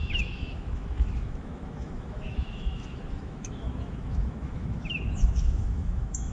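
A songbird calling from the pond edge: several short, high chirps a couple of seconds apart. Under them a steady low rumble.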